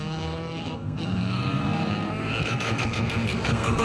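A car engine revving hard as the car accelerates away: the engine note rises, dips about a second in, then climbs again. A growing patter of clicks joins it near the end.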